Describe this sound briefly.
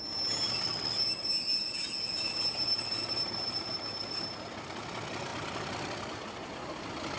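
A Class 37 diesel-hauled train of coaches running slowly through a junction.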